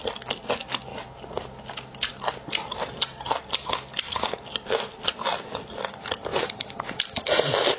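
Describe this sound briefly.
Close-miked eating of braised beef bone marrow.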